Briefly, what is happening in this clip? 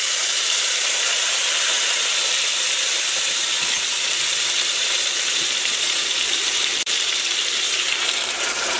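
Chicken pieces sizzling in hot oil in a stainless steel pot as they are turned.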